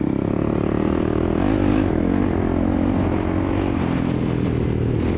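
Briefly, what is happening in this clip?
Honda CRF300L's single-cylinder four-stroke engine running hard as the dirt bike is ridden at speed, its pitch rising and falling with the throttle.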